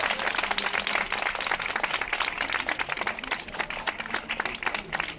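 A small audience clapping steadily at the end of a performance.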